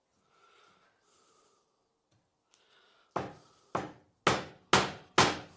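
A mallet striking a chisel five times, about two blows a second, starting about halfway through, as the chisel cuts in along the marked edge of a door hinge rebate in a wooden door frame.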